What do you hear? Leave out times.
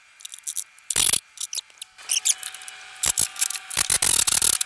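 A few short metallic clicks and clanks of suspension hardware being handled.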